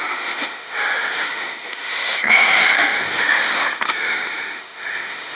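Soft rustling noise close to the phone's microphone, swelling suddenly about two seconds in and fading after a second or so.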